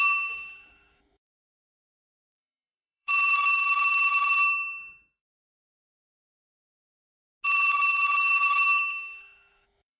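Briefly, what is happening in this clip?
Mobile phone ringing with a telephone-bell ringtone.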